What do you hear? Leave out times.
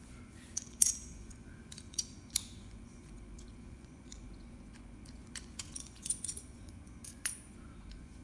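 Plastic Lego bricks clicking and clattering as pieces are pressed together and picked out of a loose pile on a tile floor: scattered sharp clicks, some in quick pairs, over a low steady hum.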